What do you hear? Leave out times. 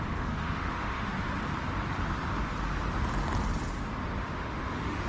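City road traffic.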